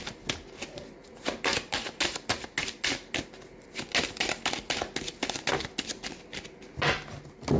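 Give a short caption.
Tarot cards being shuffled by hand: an irregular run of quick, crisp card clicks and flicks.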